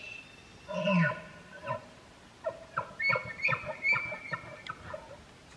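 Bull elk bugling: a high whistled note, then a loud falling call about half a second in, followed by a run of about a dozen short grunting chuckles.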